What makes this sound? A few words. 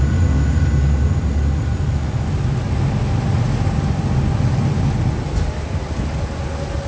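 boat engine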